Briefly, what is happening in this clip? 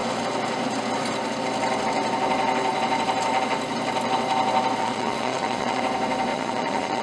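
Drill press motor running steadily while a small number 49 drill bit is fed slowly into a metal axle plug, drilling an angled vent hole.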